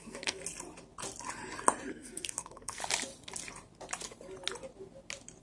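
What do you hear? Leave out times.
Close-up eating sounds: an Oreo chocolate sandwich cookie being bitten and chewed with crunching, mixed with repeated crinkling of a foil-lined plastic cookie wrapper being handled.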